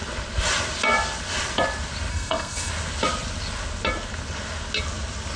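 Wooden spatula stirring rose petals in a large metal cauldron, knocking against the side of the pot six times, about every three-quarters of a second, each knock with a short metallic ring. The loudest knock comes about half a second in.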